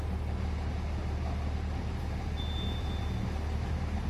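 A heavy vehicle engine idling steadily with a low drone. A faint thin high whine sounds briefly in the middle.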